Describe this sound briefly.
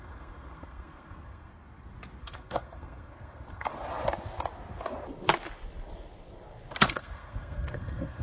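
Skateboard wheels rolling on concrete.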